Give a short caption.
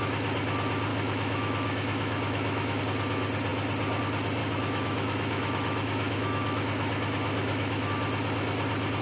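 Old backhoe engine running steadily at one constant speed, with no revving.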